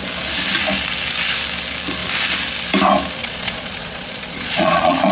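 Garlic fried rice sizzling in oil in a stainless steel pan while a wooden spatula stirs and scrapes it around, over a steady frying hiss. A brief pitched sound stands out about three seconds in.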